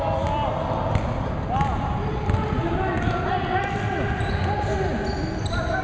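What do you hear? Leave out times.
Basketballs bouncing on a hardwood gym floor amid indistinct voices of players and onlookers, echoing in a large hall.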